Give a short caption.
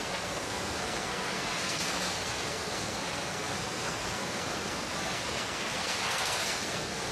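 Steady rush of airstream and engine noise in the cargo hold of a transport aircraft flying with its rear ramp open during a night airdrop.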